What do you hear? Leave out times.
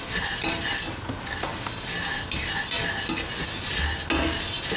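A spatula stirring and scraping beaten rice flakes being sautéed in ghee in a steel pan: constant quick scrapes and rattles of the dry flakes against the metal over a steady sizzle.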